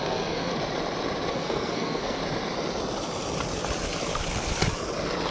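Steady rush of splashing water from a pond fountain. A short splash comes about five seconds in as a released bluegill drops back into the pond.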